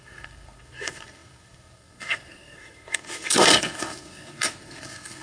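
A thin vinyl sheet being handled and pressed on a workbench: a few light clicks, then a sharp rustling scrape about three and a half seconds in and a single click about a second later.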